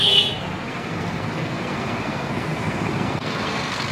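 Steady street traffic noise from passing vehicles. A high steady tone, like a vehicle horn, sounds right at the start and cuts off within half a second.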